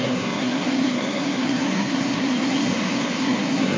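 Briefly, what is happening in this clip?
Wood-Mizer LX55 portable band sawmill running steadily as its band blade saws through a tulip poplar log.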